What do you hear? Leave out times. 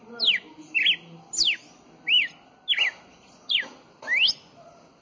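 Red-cowled cardinal singing.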